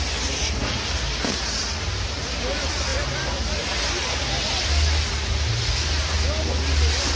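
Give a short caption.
Fireworks on a pyrotechnic castle wheel burning, with a steady loud hiss of spark-throwing fountains.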